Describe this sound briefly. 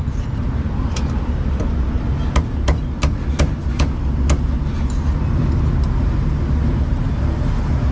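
A cleaver chopping roasted meat on a thick round wooden chopping block.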